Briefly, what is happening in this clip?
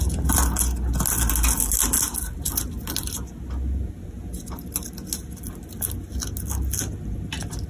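Congo African grey parrot chewing and splintering a wooden perch with her beak: bursts of crackly crunching and tearing of wood, with short pauses between bursts.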